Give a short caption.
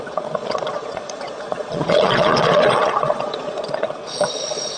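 Scuba diver breathing through a regulator underwater.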